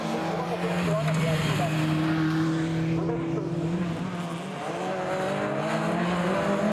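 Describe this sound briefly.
Autocross race cars' engines running hard on a dirt track. Their pitch climbs in steps and drops several times as they rev up through the gears and back off.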